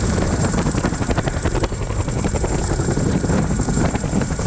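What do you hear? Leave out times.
CH-47F Chinook tandem-rotor helicopter hovering, its rotors and turbine engines running loud and steady, with a thin high whine running through it.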